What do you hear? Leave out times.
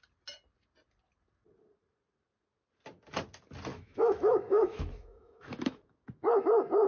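A dog barking in volleys of several quick barks each, five runs with pauses between them and a single bark now and then.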